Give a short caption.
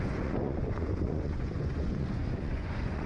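Wind buffeting the microphone of a mountain bike's action camera as the bike runs fast down a dry dirt trail, mixed with the rumble of the tyres on the dirt.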